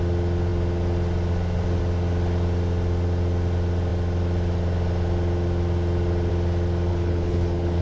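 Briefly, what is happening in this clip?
Piper Warrior's four-cylinder Lycoming engine and propeller droning steadily at climb power after takeoff, heard inside the cabin.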